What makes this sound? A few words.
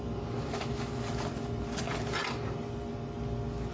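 plastic bonnet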